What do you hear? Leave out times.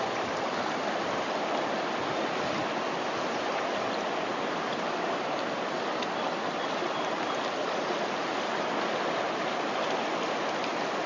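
Steady rushing of a clear mountain river running fast over shallow riffles.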